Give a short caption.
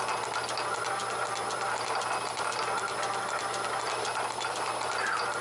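South Bend metal lathe running steadily, its headstock spindle turning a tapered lap that is lapping the Morse taper #3 (MT3) headstock bore, with a steady hum and rapid even mechanical ticking throughout.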